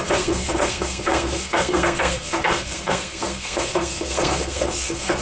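Whiteboard duster wiping marker writing off a whiteboard in quick back-and-forth strokes, about two or three a second.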